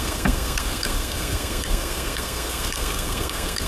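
Spinning reel being cranked while reeling in a hooked fish: irregular sharp clicks, about two a second, over a steady low rumble.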